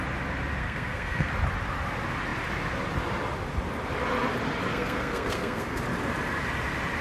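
Steady outdoor background noise, an even hiss with a few faint low bumps.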